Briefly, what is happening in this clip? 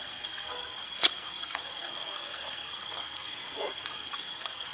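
River water trickling and flowing, under a steady high-pitched whine of several thin tones. A few sharp clicks stand out.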